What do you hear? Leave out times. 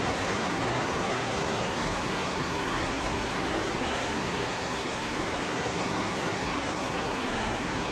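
Steady heavy rain pouring down, a constant even hiss, with a few brief low buffets of wind on the microphone.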